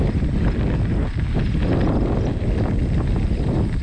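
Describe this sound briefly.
Wind buffeting the microphone of a camera riding on a moving bicycle: a heavy, gusting rumble that stays loud throughout.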